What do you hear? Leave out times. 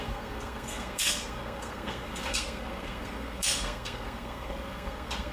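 Small metal parts clicking and clacking against a steel open-frame mining rig as screws and a graphics-card bracket are handled.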